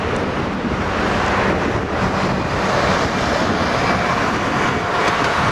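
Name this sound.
jet engine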